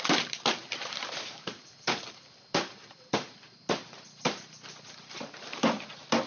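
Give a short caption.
Dry palm fronds rustling and crackling, with sharp snaps and knocks at irregular intervals throughout, as the leaves are cut and handled.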